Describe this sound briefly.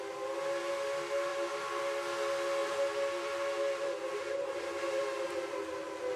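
Steam locomotive No. 190's chime whistle blowing one long, unbroken blast: a chord of several notes held steady at full volume.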